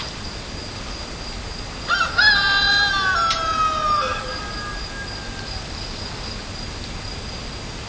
Soundscapes > Nature
6AM country morning atmos with roosters and cicadas
Recorded at 6 AM on an August morning in the Cycladic island of Tinos in Greece. A variety of roosters and cicadas can be heard as the Panormos Bay wakes up. Field-recording using an Olympus LS-11 linear PCM recorder. 16-bit, stereo.
6AM, ambiance, roosters, atmos, ambience, island, country, Greece